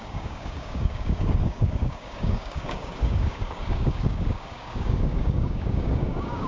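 Wind buffeting the microphone in heavy, uneven gusts that start about half a second in, over a fainter steady rush of water from the small falls feeding the pool.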